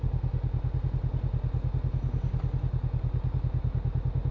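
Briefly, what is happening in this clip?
A motorcycle engine idling steadily with an even, rapid low pulse while the bike stands parked.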